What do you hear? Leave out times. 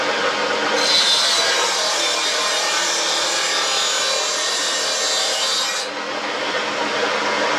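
Table-mounted circular saw running and cutting through a wooden cricket bat handle, a steady, dense sawing noise.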